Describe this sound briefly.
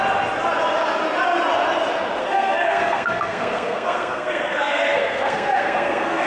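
Indoor arena ambience during a five/six-a-side football match: indistinct shouts from players and spectators echoing in the hall.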